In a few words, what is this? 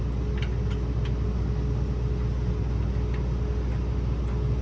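tractor engine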